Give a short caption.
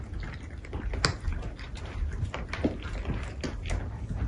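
Cats chewing dry kibble: faint, irregular crunching with occasional sharper clicks.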